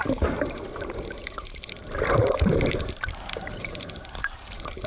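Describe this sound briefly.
Water sloshing and gurgling around a camera moving from the sea surface to underwater, with irregular sharp clicks and knocks.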